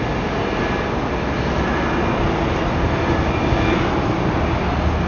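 Firefighting aircraft engines droning steadily, growing slightly louder.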